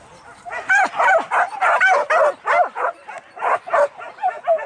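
A pack of hunting dogs yelping and barking excitedly on a boar chase: rapid, high, overlapping cries that break out less than a second in.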